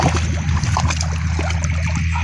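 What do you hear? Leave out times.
Shallow muddy water splashing and trickling lightly, with small scattered knocks and rustles, over a steady low hum.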